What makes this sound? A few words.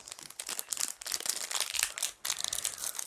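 foil wrapper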